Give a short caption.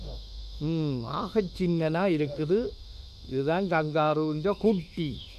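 A steady high-pitched insect drone runs throughout.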